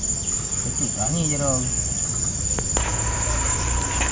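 Steady, high-pitched chorus of insects, crickets or cicadas, droning without a break. A faint voice comes in about a second in.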